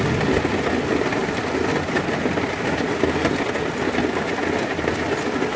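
Heavy rain drumming steadily on a van's roof, heard from inside, a dense even rush with countless small ticks.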